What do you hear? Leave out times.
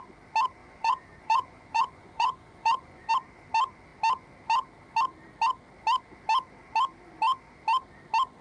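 White-breasted waterhen calling.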